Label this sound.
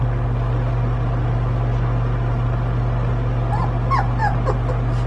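puppy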